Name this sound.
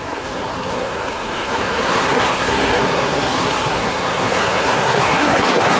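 rushing noise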